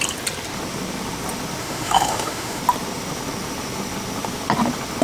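Citrus juice squeezed by hand and dripping into an open glass soju bottle, with a few light clicks and wooden knocks as wooden cups are handled, the sharpest near the end.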